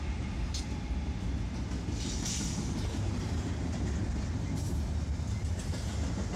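Double-stack intermodal freight cars of a BNSF train rolling past close by: a steady, loud rumble of steel wheels on rail with clickety-clack over the joints. A few brief high-pitched noises come through about a half, two and a half and four and a half seconds in.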